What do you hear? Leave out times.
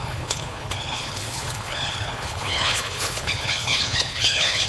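High, short chirping animal calls repeating.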